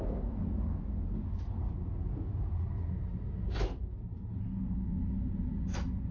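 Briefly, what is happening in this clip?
Steady low rumble of a Shinkansen bullet train running, heard inside its lavatory, with a few sharp clicks.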